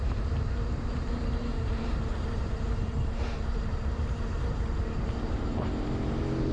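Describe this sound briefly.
Steady wind and rain noise on the microphone of a camera mounted on a moving bicycle.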